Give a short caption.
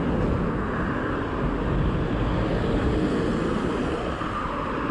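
Road traffic passing on a multi-lane street.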